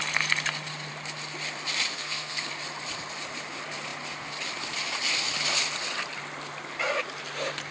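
Dry fallen leaves crunching and rustling under a dog's paws and people's feet, irregular and crackly, over the steady rush of a shallow creek.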